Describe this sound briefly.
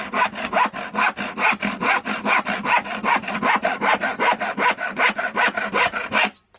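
Bahco PrizeCut universal hand saw (7/8 TPI, 19-inch) cutting across a softwood board with fast, even back-and-forth strokes.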